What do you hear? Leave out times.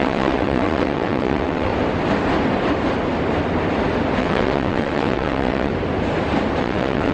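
New York City subway train crossing the Manhattan Bridge overhead, its wheels rolling over the steel bridge structure with a loud, steady rumble.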